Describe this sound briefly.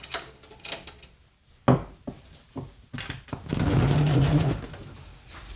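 Screws being taken out of a Hammarlund SP-600 receiver's metal front panel: a run of small metallic clicks and light scrapes.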